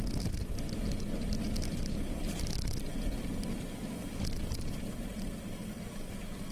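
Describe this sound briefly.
Wind rumbling on the microphone of a camera carried on a moving bicycle, mixed with tyre noise on a wet, slushy road; loud and uneven throughout, with a few faint high ticks.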